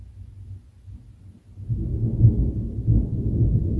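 Deep rumble of distant thunder that starts about two seconds in and carries on, over a faint low hum.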